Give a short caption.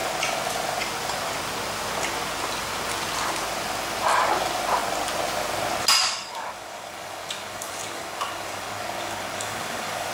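Spoons and chopsticks clinking against bowls, plates and a metal pan during a meal: scattered light clinks.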